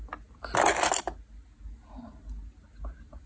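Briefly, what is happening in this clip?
Plastic makeup compacts and cases clicking and clattering against each other as a hand rummages through a wooden drawer, in three short bursts with quiet gaps between.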